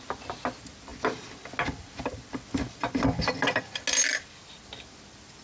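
Small clicks and knocks as the long output reflector is worked loose from its mounts in a plastic laser scanner housing, with a short scrape about four seconds in.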